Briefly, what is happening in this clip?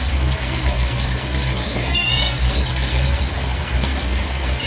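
Rushing river water pouring and splashing over rocks, a steady rush with a deep low rumble. Small birds chirp over it.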